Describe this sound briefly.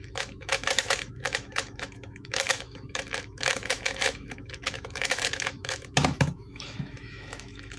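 ShengShou 3x3 speed cube being turned fast by hand through a solve: a dense, irregular stream of plastic clicks and clacks as the layers snap round. The cube is a stiff-turning one.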